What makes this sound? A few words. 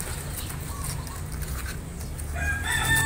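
rooster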